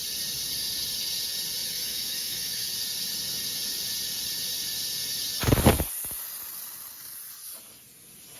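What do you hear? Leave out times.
Compressed air hissing from an air chuck pressed onto the valve stem of a riding-mower tire, in two stretches.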